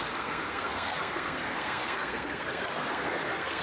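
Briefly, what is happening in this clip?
Shallow river water flowing steadily, with splashes of people wading through it barefoot, more regular in the first part.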